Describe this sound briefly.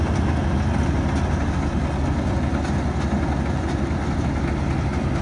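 Kubota DC-35 combine harvester's diesel engine running steadily under load, with its mechanical clatter and hiss.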